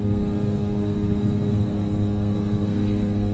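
Steady electrical hum, a constant buzz made of many evenly spaced tones that holds at an even level throughout.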